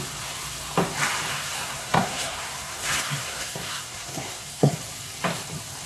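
A wooden spoon stirring diced pork in a stainless steel Saladmaster skillet, knocking against the pan about six times, over a faint steady sizzle of the meat cooking in its soy sauce and vinegar.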